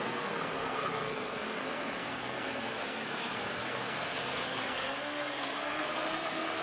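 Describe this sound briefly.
Heavily loaded cargo trucks' diesel engines labouring up a steep gravel climb, one truck after another.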